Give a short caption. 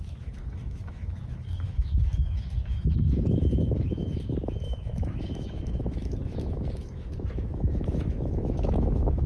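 A horse's hoofbeats on a sand arena at walk and trot.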